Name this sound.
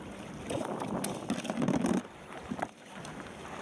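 kayak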